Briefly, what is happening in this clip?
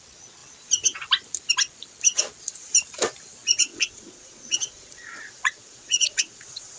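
Bulbuls calling: short, sharp chirps.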